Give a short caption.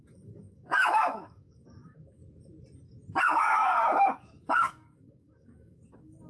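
Shih Tzu puppy barking in short, sharp yaps, about a dozen at irregular gaps: its noisy morning wake-up barking.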